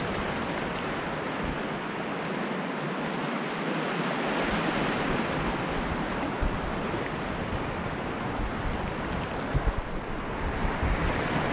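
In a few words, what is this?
river rapid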